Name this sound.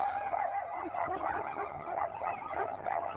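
dog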